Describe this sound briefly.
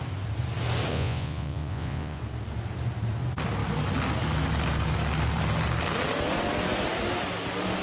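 Monster truck engines revving hard and accelerating, the pitch climbing and falling with the throttle in repeated surges.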